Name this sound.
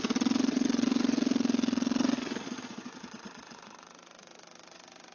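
ATV engine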